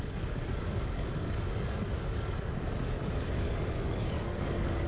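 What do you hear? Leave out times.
Onboard sound of an Arrma Kraton 6S RC car driving fast on asphalt: steady wind and tyre noise on the car-mounted camera, with a thin whine from its brushless electric motor rising and falling in pitch as the throttle changes.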